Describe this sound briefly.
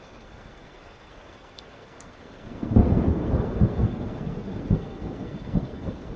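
Thunderstorm: steady rain.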